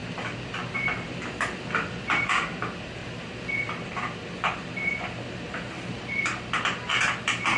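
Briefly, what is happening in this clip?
Scattered light clicks and knocks of hands and a screwdriver on the plastic fittings of an electric instant shower heater.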